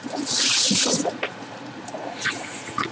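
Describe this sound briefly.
Bubble wrap rustling and crinkling as it is pulled back by hand.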